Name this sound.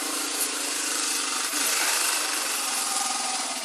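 motorcycle engine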